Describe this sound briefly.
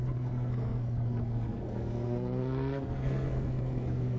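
Suzuki Hayabusa's inline-four engine running under hard acceleration.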